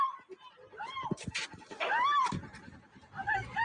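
A person crying out in distress, high rising-and-falling shrieks about once a second, recorded on a bystander's phone. A few sharp clicks sound about one and a half seconds in.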